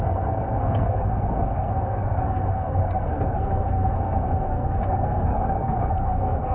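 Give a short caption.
Single-engine propeller airplane's piston engine running at idle, heard inside the cockpit as a steady drone with a low hum and a constant higher tone, while the plane rolls out on the runway after landing.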